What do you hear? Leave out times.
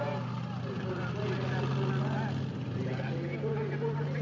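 Engines of full-size demolition derby cars running and revving on a dirt arena, a loud, steady drone whose pitch shifts now and then.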